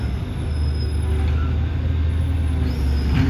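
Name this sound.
garbage truck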